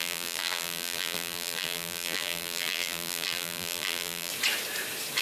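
Bull terrier licking a cat's fur: short tongue clicks at an uneven pace, about one or two a second.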